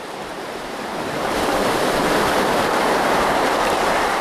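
A single rush of surf that swells to a peak about three seconds in and fades away, like one ocean wave washing in.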